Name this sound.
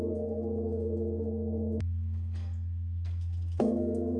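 temple bell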